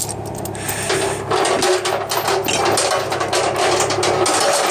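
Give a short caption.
Steel chain being handled and hooked up, its links clinking and rattling in irregular clatters.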